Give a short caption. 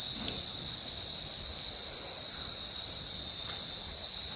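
A steady, high-pitched insect chorus hums on without a break, with faint soft scuffs now and then underneath.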